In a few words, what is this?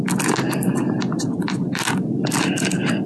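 beads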